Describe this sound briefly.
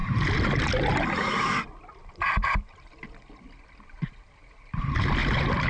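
Scuba diver's exhaled breath bursting out of the regulator as bubbles, heard underwater.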